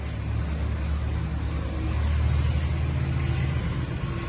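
A motor vehicle engine running: a low, steady hum that grows louder about halfway through, then eases off a little.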